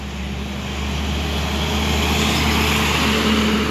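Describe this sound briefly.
Heavy trucks passing on a road, engine rumble and tyre noise swelling and fading, in several clips joined by abrupt cuts.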